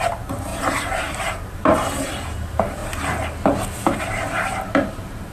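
Spoon stirring a thickening mango, sugar and milk-powder mixture in a pan, kept moving so it does not stick: faint scraping with about five sharp knocks of the spoon against the pan, the loudest about one and a half seconds in.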